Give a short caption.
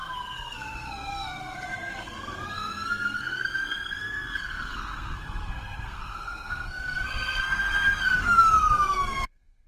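Police car sirens wailing, two or more at once, their rising and falling sweeps overlapping out of step.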